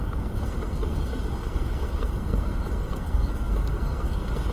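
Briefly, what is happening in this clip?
Helle Eggen knife cutting into a stick of green wood.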